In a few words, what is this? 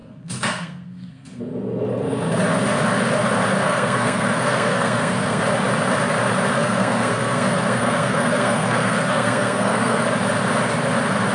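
lottery machine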